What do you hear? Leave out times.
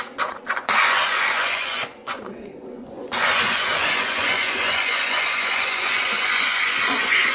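McCulloch MC1385 canister steam cleaner jetting steam through a round brush attachment onto a stovetop: a loud, steady hiss.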